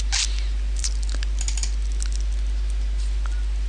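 A few faint, scattered clicks from computer use at a desk, over a steady low electrical hum from the recording.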